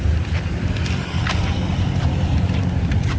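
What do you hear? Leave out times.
Low, fluctuating rumble of wind buffeting a phone microphone outdoors, with a few faint clicks.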